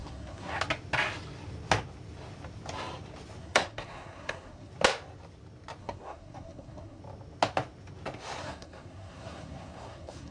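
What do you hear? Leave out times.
Plastic case of a ViewSonic VG730m LCD monitor being pressed and snapped together: irregular sharp clicks and knocks as the back cover's tabs catch on the bezel and the case is handled and turned on a desk.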